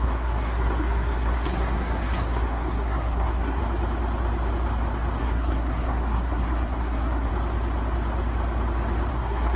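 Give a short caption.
Caterpillar D8 crawler engine running steadily at a constant speed.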